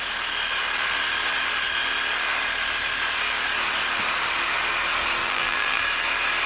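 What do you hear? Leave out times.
Power tool cutting scrap metal, running steadily with a high whine.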